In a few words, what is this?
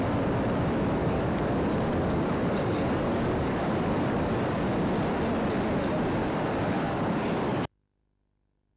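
wind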